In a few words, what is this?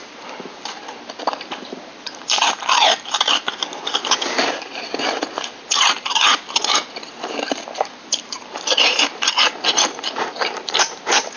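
ice chewing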